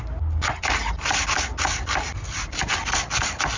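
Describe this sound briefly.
Chef's knife slicing an onion on a wooden cutting board.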